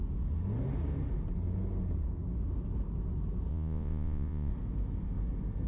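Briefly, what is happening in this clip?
A 1973 Datsun 240Z's 2.4-litre straight-six engine running on the road, heard from inside the cabin. Its pitch climbs as the car accelerates and falls back several times.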